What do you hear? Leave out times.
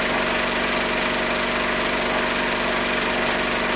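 Film projector running: a steady mechanical whirr with a fixed low hum, even throughout.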